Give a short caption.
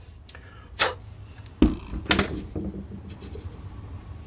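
Cordless drill with a twist bit drilling through a carved wooden decoy head. There are a few quick trigger pulls.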